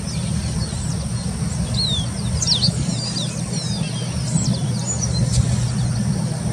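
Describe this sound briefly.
Pearly-bellied seedeater (caboclinho-branco) singing: quick, high, chirping notes in scattered clusters, over a steady thin high-pitched drone and a low hum.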